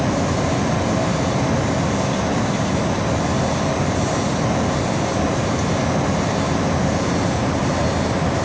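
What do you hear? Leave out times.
Steady din of production-line machinery in a large factory hall.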